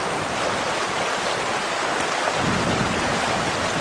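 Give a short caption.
Mountain stream running.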